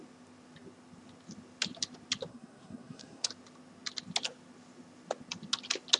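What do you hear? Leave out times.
Computer keyboard being typed on: faint, irregular key clicks in short runs with pauses between.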